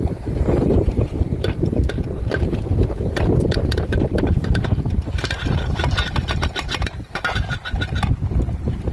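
Popcorn popping inside a lidded metal pot on a gas canister camping stove: scattered sharp pops at first, coming thick and fast about halfway through. A steady low rumble of wind on the microphone lies underneath.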